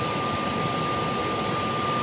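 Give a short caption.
Steady cabin noise inside a Mitsubishi CRJ-900 regional jet on the ground: rushing ventilation air and a low hum under a constant high whine.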